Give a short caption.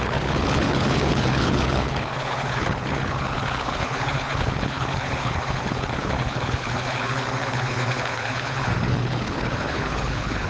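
Hexacopter's electric motors and propellers droning steadily with a low hum, heard through the small camera carried on the aircraft, with wind rushing over its microphone.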